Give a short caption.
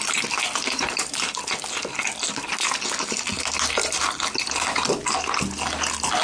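Close-miked eating sounds of people biting into and chewing sauce-coated fried chicken drumsticks: wet smacking and chewing with frequent sharp clicks and snaps.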